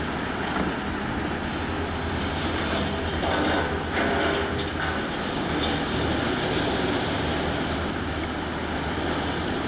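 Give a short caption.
Volvo EC210B tracked excavator's diesel engine and hydraulics running steadily as it works landfill refuse.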